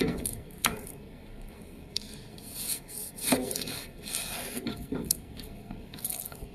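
Meat cleaver chopping boneless pork belly on a wooden cutting board: several sharp knocks of the blade hitting the board, the loudest about halfway through, with rubbing and scraping between strokes.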